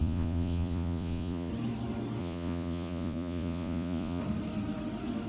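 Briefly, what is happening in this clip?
Air rowing machine's fan flywheel whirring steadily as it is rowed.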